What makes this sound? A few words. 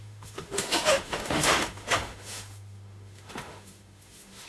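engine cover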